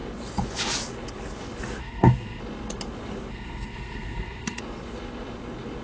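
A few soft rustles, then one sharp knock about two seconds in, followed by a couple of faint clicks of a computer mouse.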